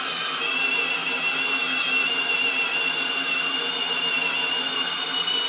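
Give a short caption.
Cordless drill spinning a Lisle 15000 stone cylinder hone inside a 12 hp Briggs & Stratton cylinder, the stones grinding the bore out to 0.010 in oversize.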